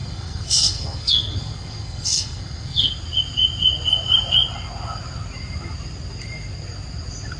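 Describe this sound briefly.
Forest insects: a steady high-pitched insect drone.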